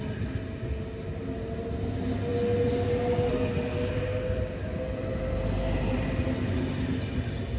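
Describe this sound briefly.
ETR 700 Frecciarossa high-speed electric train moving slowly along a station platform.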